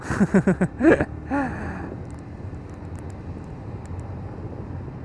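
A Yamaha Vixion R's 155 cc single-cylinder engine running at road speed under wind noise, heard steadily from the rider's position.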